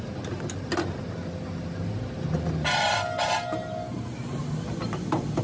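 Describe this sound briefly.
Street traffic running in the background.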